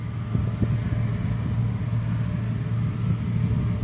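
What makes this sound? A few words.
combine harvester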